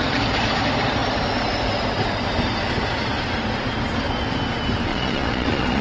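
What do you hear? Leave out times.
A diesel-hauled passenger train led by a Class 47 diesel locomotive passes close by, its engine running under a steady rumble of wheels on track.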